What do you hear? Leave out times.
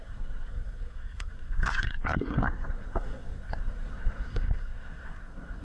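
Muffled underwater gurgling and bubbling of lake water heard through a submerged action camera, with swimmers churning the water.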